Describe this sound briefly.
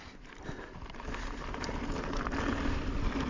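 Mountain bike rolling fast down a dry dirt trail: a continuous rumble of knobby tyres on packed dirt and gravel, with the bike rattling over the bumps.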